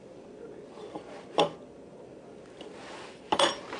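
Two sharp metallic clinks about two seconds apart, the second louder: a steel pulley block being handled and set down on a metal workbench.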